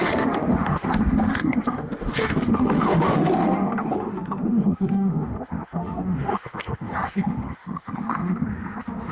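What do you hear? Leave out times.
Pond water splashing and gurgling around a body-worn camera as a swimmer strokes through it, with many sharp knocks and clicks.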